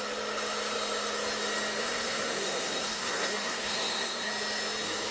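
Handheld hairdryer running steadily: a constant rush of blown air over a steady low motor hum.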